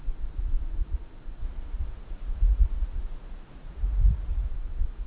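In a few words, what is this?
rumble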